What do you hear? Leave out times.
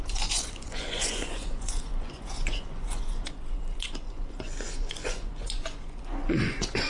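Close-up chewing of rice and local chicken eaten by hand, with wet lip smacks, crunches and a constant run of short clicks.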